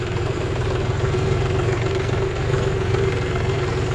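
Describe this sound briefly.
John Deere 5039D tractor's three-cylinder diesel engine running steadily, heard from the driver's seat.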